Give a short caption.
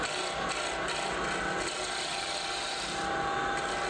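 A bowl gouge cutting a spinning bocote blank on a wood lathe: a steady scraping hiss of wood being shaved as the front of a small pendant is shaped into a gentle curve, with a steady whine running under it.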